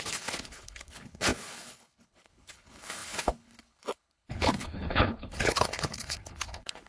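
Coloured light bulbs shattering under a car tyre: a dense run of crackling and snapping shards. After a short silent break, more crunching and crackling as the tyre crushes another object.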